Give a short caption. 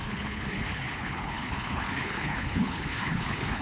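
Steady noise of road traffic passing on a busy dual carriageway.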